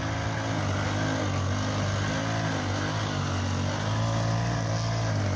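Small petrol engine of a wheeled string trimmer running steadily while it cuts grass. Its pitch wavers a little as the load changes.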